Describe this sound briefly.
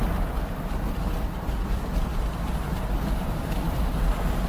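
Steady road and wind noise from a Tango electric car driving at freeway speed, mostly a low rumble with no engine note.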